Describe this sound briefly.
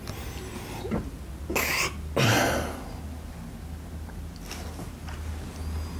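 A person coughing.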